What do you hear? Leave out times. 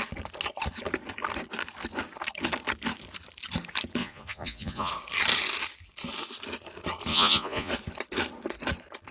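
Close-miked eating: a person biting into and chewing crispy fried chicken, with crunching and wet chewing, and several louder crunching bites spread through.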